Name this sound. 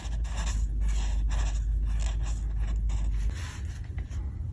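marker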